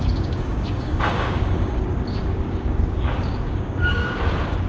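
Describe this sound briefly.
Steady low rumble of traffic on the elevated highway overhead, with scattered short knocks and faint chirps.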